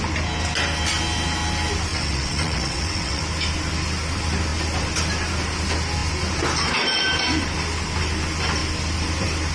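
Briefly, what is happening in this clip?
Steel ladle clanking and scraping against a wok while noodles and vegetables are tossed in broth over a gas burner.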